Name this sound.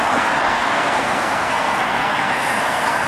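fire engine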